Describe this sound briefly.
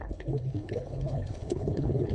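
Scuba diver breathing out through a regulator underwater.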